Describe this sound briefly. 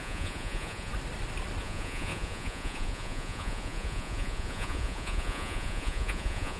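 Water swishing and lapping against the hull of a small sailing dinghy under way, with a low rumble of wind on the microphone.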